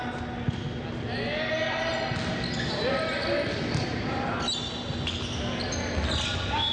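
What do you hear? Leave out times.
Indoor volleyball game in a gymnasium: players shouting and calling, the ball struck and bouncing on the hardwood floor.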